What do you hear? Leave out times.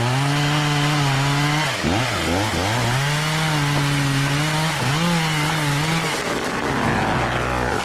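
Chainsaw running hard as it cuts into a standing tree trunk, its engine pitch dipping and recovering several times as the chain bites into the wood.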